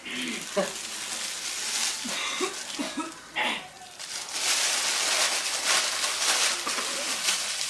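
A man laughing in a helium-raised voice, then from about halfway a foil birthday balloon crinkling and hissing at his mouth as he sucks the last helium out of it.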